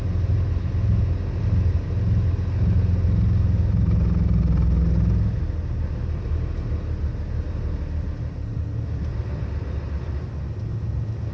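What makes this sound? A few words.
bus engine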